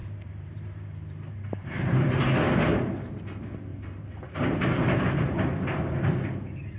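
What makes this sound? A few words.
kittens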